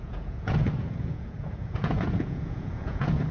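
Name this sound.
fireworks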